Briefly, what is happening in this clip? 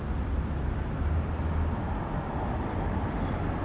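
City street traffic on wet roads: vehicles passing with tyres hissing on wet asphalt over a steady background hum.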